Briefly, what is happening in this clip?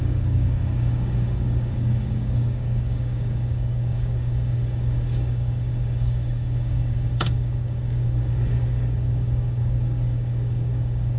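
Steady low hum.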